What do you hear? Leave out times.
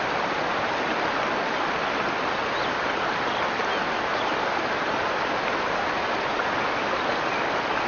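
Creek flowing: a steady, even rush of running water with no breaks or separate events.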